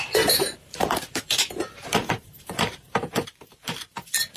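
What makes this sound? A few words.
spoon and mug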